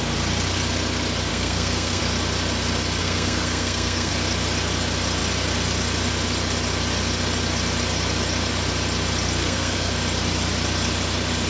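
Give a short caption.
An engine idling steadily at a constant speed, an even drone with no revving.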